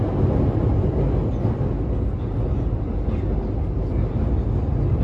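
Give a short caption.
Beijing Subway Line 2 train running between stations, heard from inside the passenger car: a steady, loud rumble of wheels on rail and running gear that swells and eases a little.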